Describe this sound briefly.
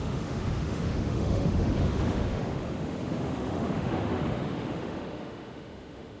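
Sea surf breaking and washing up a sandy beach, a continuous rushing that swells and ebbs with the waves.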